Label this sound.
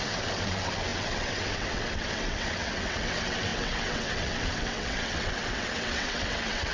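vehicle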